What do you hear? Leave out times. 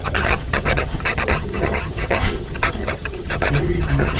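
Felt-tip marker scratching and squeaking across paper in many quick short strokes as a line of words is hand-written.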